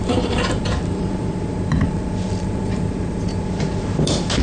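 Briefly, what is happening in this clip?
Metal tongs and other kitchen utensils clinking against a ceramic plate, a pan and a wire rack while food is plated: scattered light clicks and taps.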